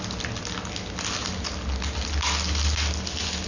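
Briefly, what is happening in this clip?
Clear plastic packaging bag crinkling and rustling as it is handled and unwrapped.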